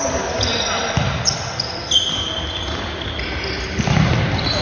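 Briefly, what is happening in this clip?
Indoor five-a-side football in a sports hall: repeated sharp ball kicks and bounces off the hard court floor, short high squeaks of shoes on the court, and players calling out.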